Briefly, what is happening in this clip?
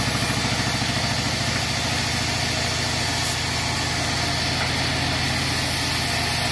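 A 42-inch bandsaw mill running steadily while it rips a teak log lengthwise, a constant mechanical drone that doesn't change throughout.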